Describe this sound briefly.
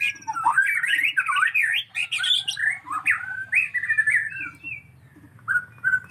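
White-rumped shama singing: a run of loud, varied whistled phrases and quick trills.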